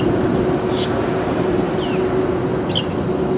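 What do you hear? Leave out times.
Outdoor ambience: a steady, high-pitched insect trill, with scattered short chirps and a few sharp clicks over a broad background hiss and faint low hum.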